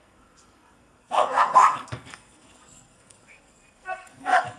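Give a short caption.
Dog barking in play.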